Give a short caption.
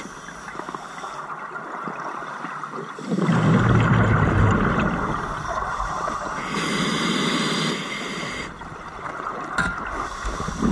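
Scuba diver breathing underwater through a regulator: a hiss as each breath is drawn.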